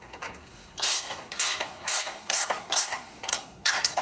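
Ratcheting spanner tightening a nut on a steel U-bolt, its clicks coming in quick strokes about three a second from about a second in.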